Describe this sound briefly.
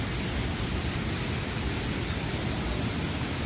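Loud, steady rush of muddy landslide floodwater pouring down.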